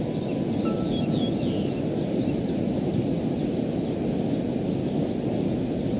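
Steady low outdoor noise of wind with a few short high bird chirps about a second in.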